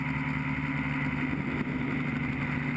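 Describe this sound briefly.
A tricopter's three electric motors and propellers whirring steadily, heard from on board the aircraft.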